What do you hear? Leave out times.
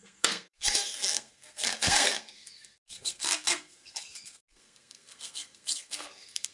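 Wood chisel being struck into a wooden door frame to cut a hinge mortise: sharp knocks in quick clusters.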